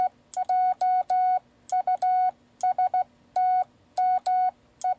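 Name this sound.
morse key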